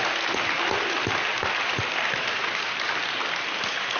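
Audience applauding, with a few sharper, nearer claps in the first two seconds; the applause eases off gradually.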